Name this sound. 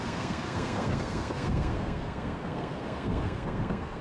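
rapids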